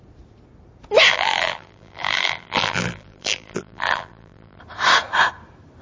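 A woman gasping in pain, a string of sharp, breathy intakes and exhalations starting about a second in, the first with a brief cry in it, as her injured leg is handled.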